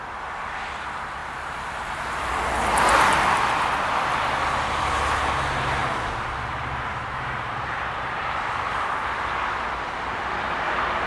Haldon Chalets, Exeter, UK - Haldon road across A380 Telegraph Hill- Devon Wildland
This recording was made using a Zoom H4N. The recorder was positioned on the bridge over the A380 at the top of Telegraph Hill. Vehicles climbing the hill and crossing the road within Haldon Forest can be heard. This recording is part of a series of recordings that will be taken across the landscape, Devon Wildland, to highlight the soundscape that wildlife experience and highlight any potential soundscape barriers that may effect connectivity for wildlife.
Devon, England, United Kingdom, 19 July 2022